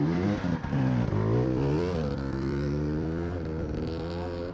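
Motorbike engine revving and pulling away, its pitch climbing twice in the first two seconds as it goes up through the gears, then running at a steady pitch.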